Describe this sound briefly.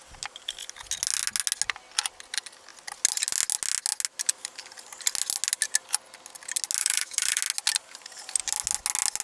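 A small hammer tapping a wooden block to drive thin wooden divider strips down into the slots of a display case. The taps come in several runs of quick, light strikes with short pauses between.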